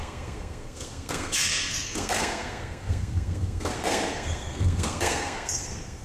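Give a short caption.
Squash rally.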